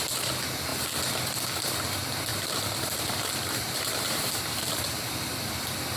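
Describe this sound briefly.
Beads being handled and strung onto the cord.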